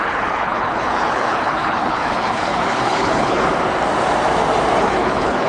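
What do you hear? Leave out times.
Passing road traffic: lorries and cars running by on a dual carriageway, a steady rush of tyres and engines that swells a little as heavier vehicles pass.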